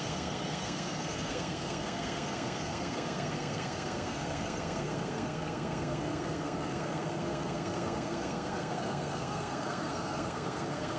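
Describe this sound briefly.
Airbus A319-111's twin CFM56-5B turbofan engines running at taxi power close by: a steady jet whine over a rumble.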